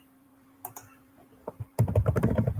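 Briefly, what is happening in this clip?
Computer keyboard keystrokes and mouse clicks, scattered and a few at a time.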